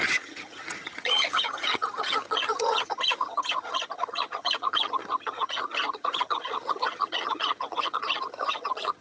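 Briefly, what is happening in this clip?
Chukar partridges calling: a long run of rapid, rhythmic chuk notes.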